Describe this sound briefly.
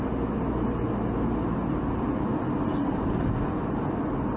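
Steady road and engine noise inside a moving car's cabin, a low even hum of tyres and engine.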